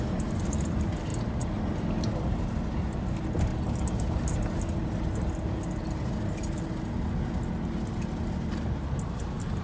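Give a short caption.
Road noise inside a moving car's cabin: a steady low rumble of tyres and engine.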